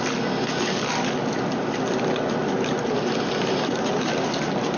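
Grated Parmesan shaken from a plastic shaker canister into a plastic measuring cup: a faint, steady patter of small ticks as the canister is shaken and the cheese falls. The cheese is clumpy and comes slowly through the lid's large holes.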